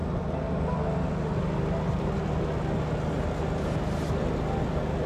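Vehicle engine running steadily at an even low drone.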